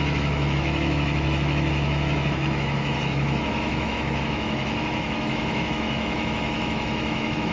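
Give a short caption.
Farm tractor's diesel engine running steadily, heard from inside the cab.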